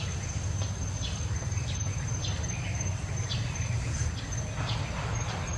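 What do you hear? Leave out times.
Outdoor insect ambience.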